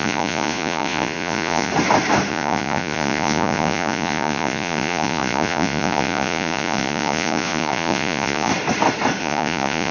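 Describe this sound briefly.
A Pakistan Railways passenger train hauled by a GEU-40 diesel-electric locomotive passing close by at speed. A long run of coaches goes by, their wheels clattering over the rail joints in a steady clickety-clack.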